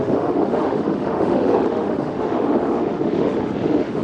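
Longtail boat engine running steadily under way, with wind buffeting the microphone.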